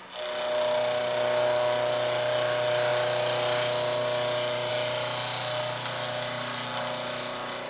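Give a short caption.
Vertical milling machine's cutter cutting a flat on a shaft.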